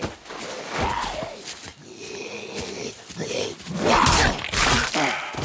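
Walker groans and grunts of a close-quarters struggle, uneven and pitched, with a loud sudden hit about three and a half seconds in.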